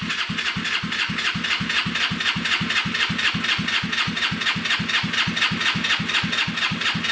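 1985 Honda Elite 150's single-cylinder engine being turned over on its electric starter with the muffler off. A steady whirring chug runs at about five or six compression strokes a second for nearly eight seconds, then stops abruptly without the engine catching; the owner is unsure whether it is getting any fuel.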